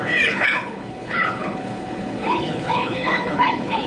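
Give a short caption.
Children's voices, high-pitched chatter and calls coming and going, over a steady hum.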